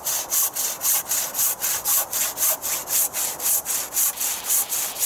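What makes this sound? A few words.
hand saw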